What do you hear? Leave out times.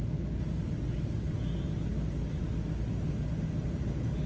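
Steady low rumble of a Boeing 737-700's CFM56-7B turbofans and rushing airflow, heard inside the cabin from a seat over the wing, with flaps extended on final approach.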